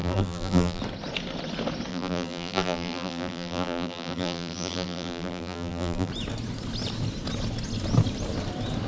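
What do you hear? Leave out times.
Baby stroller rolling along a paved sidewalk: a steady low rumble from its wheels with irregular knocks and rattles.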